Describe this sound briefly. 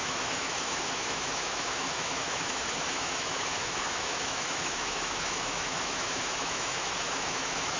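Small wild stream flowing: a steady, even rush of water with no breaks.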